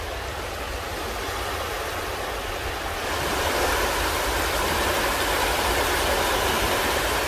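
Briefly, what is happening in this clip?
Small waves washing in over a shallow, sandy tidal flat.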